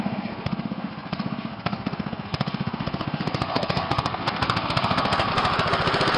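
Racing lawn tractor's small engine running with a rapid, even popping from its exhaust. It grows louder from about halfway through as the tractor drives up close.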